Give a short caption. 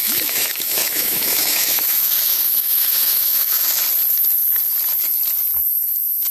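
Dry fallen leaves rustling and crackling as a hand brushes through the leaf litter to uncover a mushroom.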